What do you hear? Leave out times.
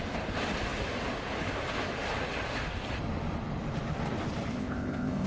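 A John Deere hydraulic excavator's diesel engine running as it tears into a building, with the crunch and scrape of wall debris breaking and falling.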